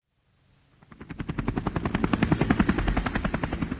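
Helicopter rotor beating rapidly, about ten chops a second, fading in about a second in, swelling, then fading away at the end.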